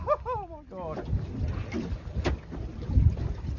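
Laughter for about the first second, then low wind rumble on the microphone and water noise aboard a small boat, with a single sharp click about two and a half seconds in.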